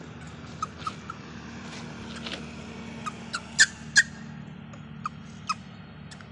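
Macaques squealing during a scuffle: a string of short, sharp, high squeals, the two loudest coming close together about four seconds in.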